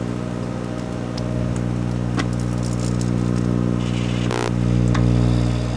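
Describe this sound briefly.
Microwave oven running with a steady electrical hum while a mini LCD TV burns inside on the turntable.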